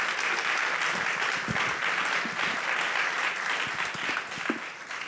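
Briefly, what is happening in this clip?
Audience applauding.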